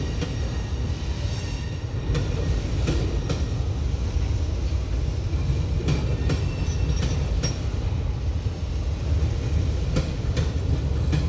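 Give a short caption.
Freight train rolling by.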